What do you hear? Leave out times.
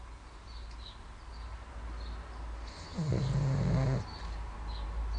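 Pug snoring in its sleep.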